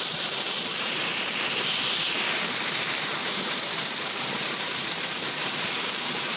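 Torrential rain on a moving car, heard from inside the cabin: a loud, steady hiss of rain pounding the roof and windshield, mixed with road noise.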